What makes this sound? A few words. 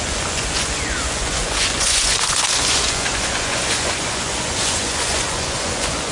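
footsteps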